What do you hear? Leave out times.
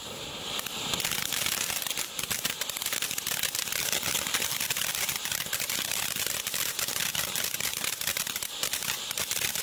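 DXF047 Bear Fountain, a ground firework fountain, spraying sparks: a continuous hissing with dense crackling.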